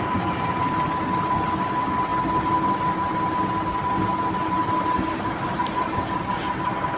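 A whiteboard being wiped clean with a duster, heard as faint rubbing under a steady background hum with a constant high-pitched whine.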